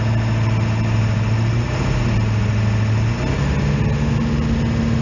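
1999 Ford E450 motorhome's engine pulling steadily in second gear, heard from inside the cab, its note stepping up in pitch about three and a half seconds in. The 4R100 automatic is holding second, though the owner suspects an electrical fault behind its poor shifting.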